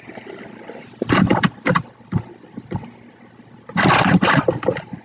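Clicks and rustles of small grooming items being handled and taken out of a bag pouch, in two short bursts: one about a second in and a longer one about four seconds in.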